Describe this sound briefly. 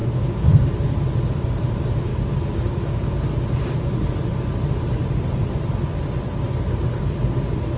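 Pencil scratching on paper in short, faint strokes while drawing.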